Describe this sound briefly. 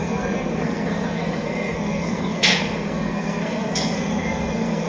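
A few sharp metal clinks from the valve cover and tools being handled as the rocker cover comes off a Kubota D850 diesel's head, over a steady low machine hum.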